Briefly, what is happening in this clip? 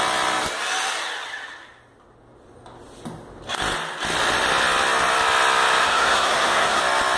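Corded rotary hammer drill boring into ceramic wall tile for wall-plug holes.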